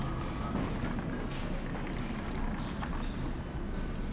Got into Walmart from the parking and walked around inside.
I made this recording on july 15th, 2022, at 12:59 p.m.
I used a Tascam DR-05X with its built-in microphones and a Tascam WS-11 windshield.
Original Recording:
Type: Stereo
Entrando a Walmart desde el estacionamiento y caminando adentro.
Esta grabación la hice el 15 de julio 2022 a las 12:59 horas.
Guanajuato, México